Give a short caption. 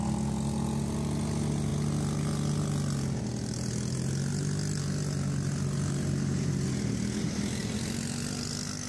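Several ATV engines revving up and down as the quads wheelie through shallow lake water, over a steady hiss of churning, spraying water.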